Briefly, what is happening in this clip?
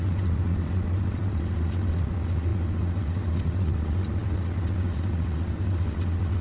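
Stick welding arc crackling steadily as a 7018 electrode burns in.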